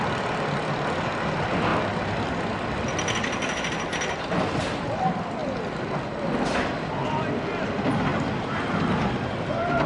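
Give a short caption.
Wild mouse roller coaster cars running on their steel track.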